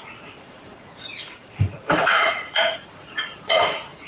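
Metal kitchenware clinking: a dull knock about two seconds in, then several sharp clinks and knocks with a brief metallic ring, like a steel spoon and pans handled on a counter.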